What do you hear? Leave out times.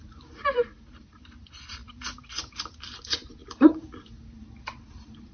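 Mouth chewing and biting at a chewy sour candy strip: a run of small wet clicks and smacks.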